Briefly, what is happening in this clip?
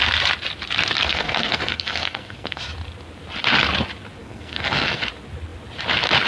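Crinkling and rustling of a glossy plastic zippered pouch being handled and pressed down into a plastic toy truck's bed, in irregular bursts with short pauses between them.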